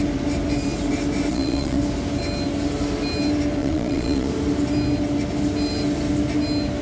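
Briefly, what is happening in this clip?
Wacker Neuson articulated site dumper's diesel engine running steadily while driving, heard from the driver's seat.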